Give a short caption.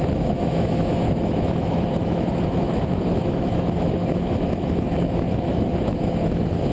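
Sport motorcycle cruising at steady motorway speed, heard from its onboard camera: a constant engine note held at even revs under loud, steady wind and road rush.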